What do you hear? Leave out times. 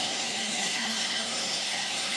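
Drill spinning a carpet brush that scrubs shampoo into a wet cloth seat: a steady motor whine that wavers a little under load over the rush of the bristles.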